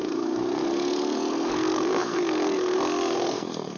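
Pit bike's small single-cylinder engine pulling under throttle, its pitch sagging and then climbing again about halfway through, and dropping off near the end as the throttle eases.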